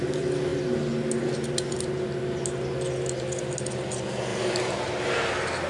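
Light metallic clicks and taps of an aluminium wastegate housing and its parts being handled, over a steady machine hum made of several even tones.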